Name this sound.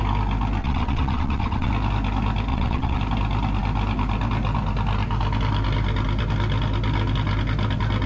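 truck engine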